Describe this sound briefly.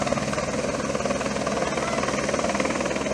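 Firefighting helicopter with a slung water bucket, its rotor running in a steady beat as it lifts the filled bucket from the river and climbs toward the listener.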